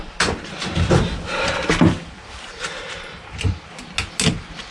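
Hand tools and metal parts being handled on a wooden workbench: irregular knocks and clicks, the loudest a single knock a little over one and a half seconds in, then a quick run of clicks near the end.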